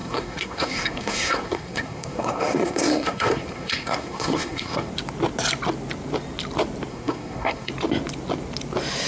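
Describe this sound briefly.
Close-up eating sounds.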